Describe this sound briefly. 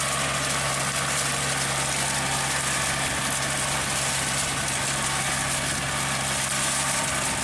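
Yanmar tractor's diesel engine running steadily while driving steel cage wheels through paddy mud.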